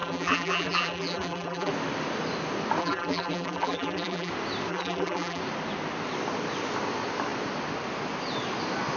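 Short, high, falling animal chirps scattered every second or so over a steady background hiss of outdoor ambience.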